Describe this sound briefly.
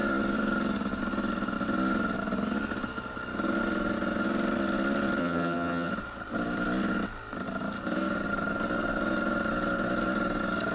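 Two-stroke dirt bike engine running steadily under way.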